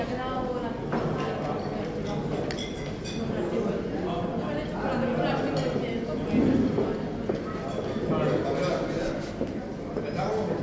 Modra CVUT Menza, lunchtime
students restaurant at the Technical Universty Prague.
February 2012